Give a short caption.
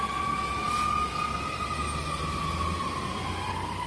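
Fire truck siren wailing as the apparatus drives away.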